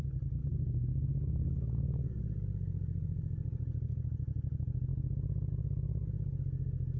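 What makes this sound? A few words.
motorcycle engine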